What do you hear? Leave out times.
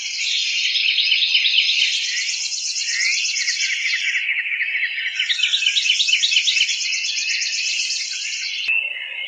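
A dense chorus of many songbirds singing and chirping over one another, with rapid trills and repeated chirps.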